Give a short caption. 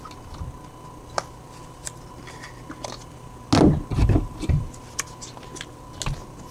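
Scattered light clicks and taps of trading cards being handled on a tabletop.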